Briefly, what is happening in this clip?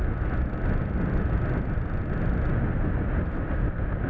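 Bajaj Pulsar NS125 motorcycle's single-cylinder engine running steadily at highway cruising speed, heard mixed with heavy wind rush on an earphone microphone.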